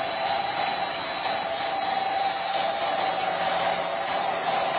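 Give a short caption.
Large electric motor of a solar-powered tubewell running and driving the vertical shaft of the well pump: a steady mechanical whine over a rushing noise.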